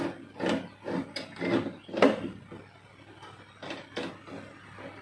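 Upper blade guide post of a Makita LB1200F bandsaw being slid and set by hand while the saw is switched off. A run of short metal scrapes and knocks fills the first two seconds, the loudest a sharp knock just after two seconds, followed by a few faint clicks.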